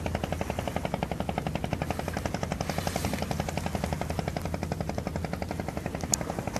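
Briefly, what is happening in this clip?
An engine running steadily with a rapid, even low putter, broken by a few faint clicks.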